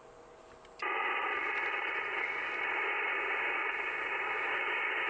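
Amateur HF transceiver's speaker playing single-sideband receive audio: band hiss and static with a few faint steady tones in it, no voice. It comes on abruptly about half a second in and cuts off about five seconds later.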